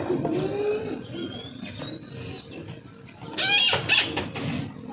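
Brahminy kite giving a loud, short call in two quick parts about three and a half seconds in, over faint chirps and whistles of smaller birds.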